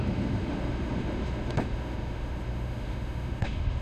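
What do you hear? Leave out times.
A beach volleyball being struck by players' hands and forearms in a rally.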